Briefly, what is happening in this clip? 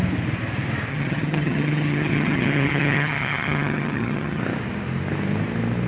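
Street traffic.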